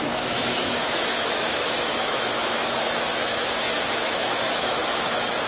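Industrial machinery running steadily: a loud, even rushing noise with a constant low hum underneath.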